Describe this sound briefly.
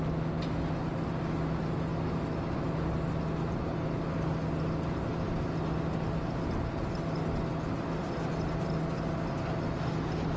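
Tractor engine running steadily at a constant speed, a continuous even hum with no changes.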